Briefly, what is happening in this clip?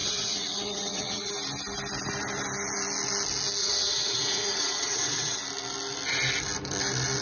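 Cylinder-type vibration motor with an off-centre weight buzzing steadily, shaking a small paper-clip-legged vibrobot built on a spent B6-4 rocket engine casing.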